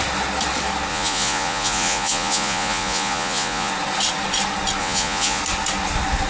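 Rice cooking for plov in a cast-iron kazan of boiling oil and water, giving off irregular sharp crackles and pops, about two a second, over a faint steady hiss.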